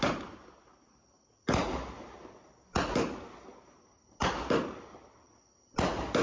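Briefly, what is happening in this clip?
High Falutin consumer firework cake firing shot after shot.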